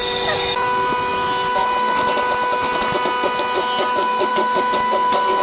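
Chisel mortising machine running with a steady motor whine while its hollow chisel is plunged again and again into a timber beam, giving a run of short, repeated cutting strokes.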